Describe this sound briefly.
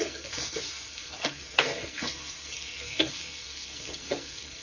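Spatula stirring and scraping thick besan barfi mixture cooking in ghee in a steel kadai: irregular scrapes and knocks against the pan.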